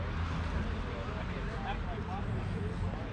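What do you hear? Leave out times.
A car's low engine rumble as it drives off through the lot, steady and lower than the moment before, with faint voices of people in the background.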